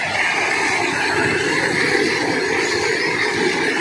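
Old diesel engine running steadily, driving a belt-driven tube-well pump, with water gushing out of the discharge pipe in a constant rushing din.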